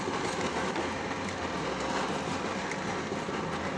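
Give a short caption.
Off-road vehicle driving over a rutted dirt track, heard inside the cabin: steady engine and road noise with irregular rattles and knocks from the body as it bounces over the ruts.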